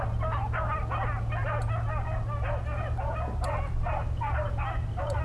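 A pack of beagles baying while running a rabbit: many short overlapping yelps, several a second, without a break. A steady low rumble lies underneath.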